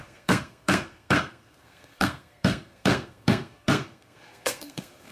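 Hammer tapping a brass Lift-the-Dot fastener to seat it in a vinyl soft top laid on a wooden table: about a dozen sharp taps, two or three a second, with a short pause about one and a half seconds in.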